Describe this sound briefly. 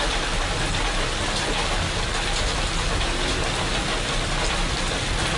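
Steady rain falling on the leaves of dense bushes: an even wash of rain noise with individual drops ticking sharply through it.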